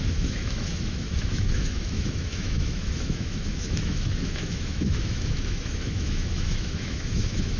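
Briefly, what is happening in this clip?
A kinetic sound installation of many mechanical elements making a dense, steady rattling and rustling noise like heavy rain, deep in the low end, with scattered sharper clicks.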